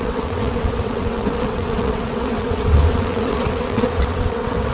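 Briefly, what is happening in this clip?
Honeybees buzzing in a steady hum around the entrance of a Langstroth hive.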